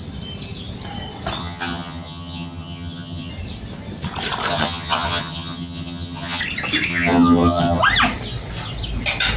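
Small birds chirping and twittering intermittently, joined in the last few seconds by louder rustling and a brief wavering, gliding cry.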